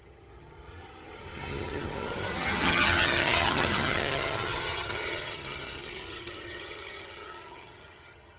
Jacksons Ln, Scarborough, UK - olivers mount road racing ... 2021 ...
bob smith spring cup ... twins group A qualifying ... dpa 4060s to MixPre3 ...
22 May 2021, 12:11